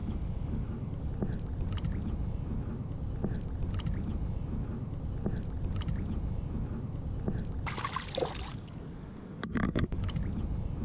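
Steady low wind rumble on the microphone with faint water sounds in the shallows, a few soft clicks, and a short hissing burst about eight seconds in.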